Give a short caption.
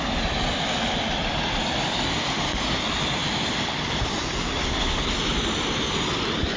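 Steady rush of a river pouring over rock slabs and a small waterfall.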